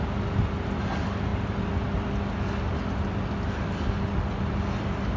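Steam locomotive TCDD 56548 standing with its fire burning to raise steam, giving a steady low rumble and hiss with a constant hum.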